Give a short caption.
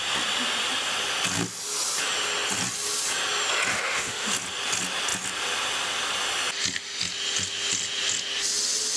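Vacuum cleaner running with its hose nozzle pressed against a cat's face and paws: a steady suction hiss and whine, broken by many irregular pops and knocks as the nozzle rubs against the cat.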